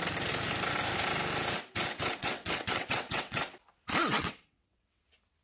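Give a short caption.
Pneumatic impact wrench hammering bolts tight while the new lower control arm is fitted to the front suspension.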